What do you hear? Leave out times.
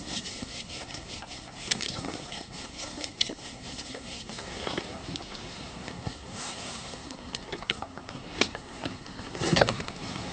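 Hand digger cutting and scraping into sandy soil.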